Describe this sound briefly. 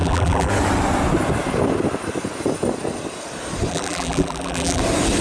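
Pilatus PC-12 single-engine turboprop approaching low on final, its engine and propeller drone.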